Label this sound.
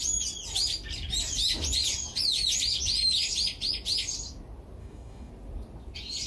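bird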